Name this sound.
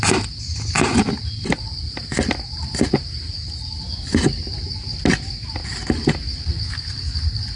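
knife chopping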